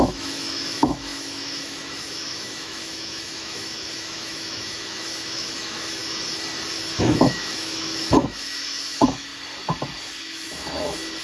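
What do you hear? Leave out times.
A vacuum running steadily through the hose of a dust-extraction sanding block, while hand block-sanding rasps over the 2K primer on a steel truck door.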